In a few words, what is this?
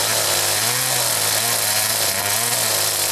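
chainsaw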